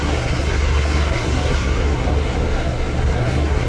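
Steady low rumble of a double-decker bus, heard from its upper deck as it creeps forward in traffic.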